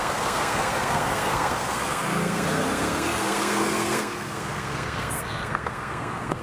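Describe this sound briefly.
Car engine and tyre noise heard from inside a moving car, running steadily.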